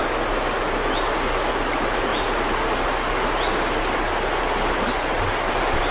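The Mangfall river flowing fast over shallow riffles and around a rock, giving a steady, even rushing of water.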